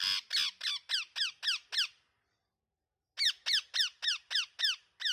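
Ringneck parakeet giving two runs of loud repeated calls, about four a second, each call falling sharply in pitch, with a pause of about a second between the runs.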